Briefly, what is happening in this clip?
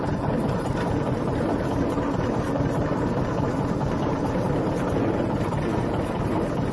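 Tractor engine running steadily while towing a loaded manure spreader.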